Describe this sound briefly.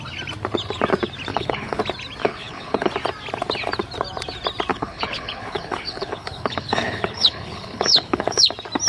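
Young chicks and ducklings pecking feed from a plastic basin, their beaks tapping the plastic in quick, irregular clicks.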